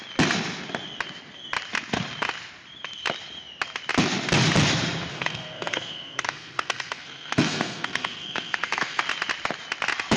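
Fireworks going off in a rapid series of sharp bangs and crackles. Heavier booms come about half a second in, around four to five seconds in, and near eight seconds in.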